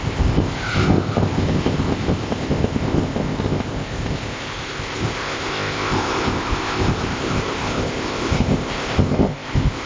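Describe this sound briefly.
Ocean surf breaking and washing up the sand at the water's edge, with wind buffeting the microphone.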